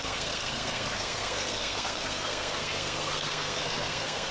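Steady trickle and splash of running water in a backyard aquaponics system, with a faint steady low hum underneath.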